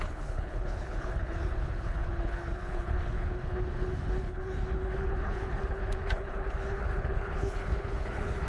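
Wind rushing over the microphone and the rolling noise of a fat-tyre e-bike coasting fast downhill on asphalt, with a hum that rises slowly in pitch as the speed builds.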